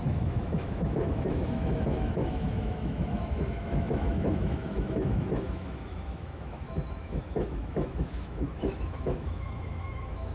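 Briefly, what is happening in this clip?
Electric limited express trains running into a station platform.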